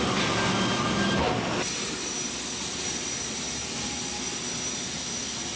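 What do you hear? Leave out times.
Metalworking shop machinery running.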